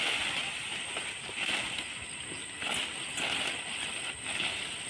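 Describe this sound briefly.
Leafy vines rustling as long green pods are picked by hand.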